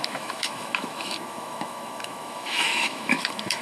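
A few sharp clicks and taps of a clear plastic quilting ruler being set down and pressed onto a cutting mat over fabric, with a short scraping rustle about three quarters of the way through.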